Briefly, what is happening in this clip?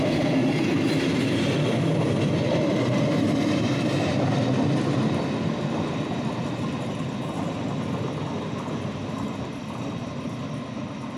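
Regional passenger train running along the platform track.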